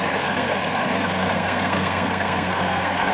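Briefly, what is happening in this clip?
Kubota crawler combine harvester running steadily under load as it cuts lodged, flattened rice: a continuous engine and machinery drone with an even hum underneath.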